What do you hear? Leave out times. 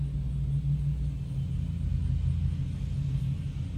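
A steady low motor rumble with a held low hum.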